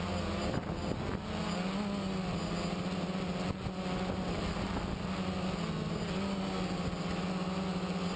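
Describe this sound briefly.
DJI Phantom 1 quadcopter's four electric motors and propellers running in flight, heard from the camera mounted on the drone.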